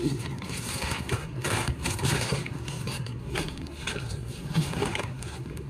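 Hands rummaging in a lifeboat's storage locker, pulling out an orange lifebuoy line among plastic-bagged flares: irregular rustles, crinkles and light knocks, over a low steady hum.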